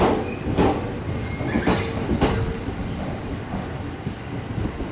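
Wheels of Yokosuka Line E217 series EMU cars clacking over rail joints as the hauled train rolls slowly along the platform. The clacks come in pairs, a bogie's two axles about half a second apart, over a low rolling rumble.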